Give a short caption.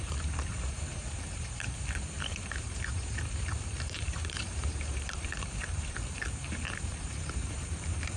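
Two young raccoon dogs crunching dry kibble: irregular crisp crunches and clicks, some sharper than others, over a steady low rumble.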